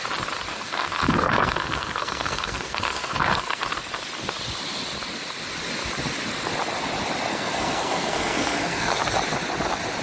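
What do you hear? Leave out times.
Sea surf washing onto a sandy beach under gusty wind that buffets the microphone.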